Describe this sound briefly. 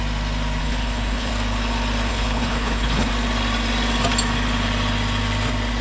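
Diesel engine of a Mahindra 1626 compact tractor running steadily while it powers the backhoe, with a few faint ticks and scrapes on top.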